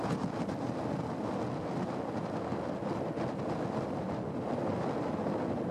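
Wind buffeting the microphone, a steady rush of noise, over the sound of choppy lake water.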